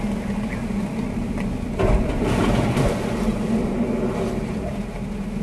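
Hurricane-force wind and rain blowing around a stopped vehicle whose engine is running, with a steady low hum under the noise. A stronger gust swells about one and a half seconds in and eases off over the next second.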